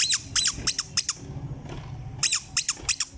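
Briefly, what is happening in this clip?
Squeaky rubber toy ball squeezed by hand, giving quick runs of three to five high squeaks, repeated several times with short pauses between.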